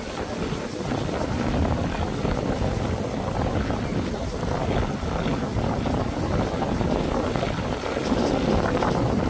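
Wind buffeting the microphone: a loud, low, rushing rumble that swells and dips, with no clear sound standing out from it.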